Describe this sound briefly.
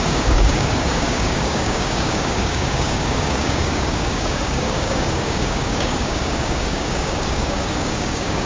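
Steady, even hiss of a rain-wet city street.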